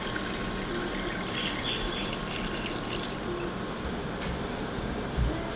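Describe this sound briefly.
Water pouring steadily from a glass jar into a large stainless steel stockpot of cubed raw beef fat, the water added to keep the fat from scorching on the bottom as it renders.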